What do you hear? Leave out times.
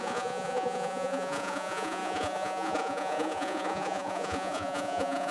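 Car engine held at high revs throughout, its pitch creeping slowly upward, while spinning tyres squeal: a wheelspin run such as a burnout or drift.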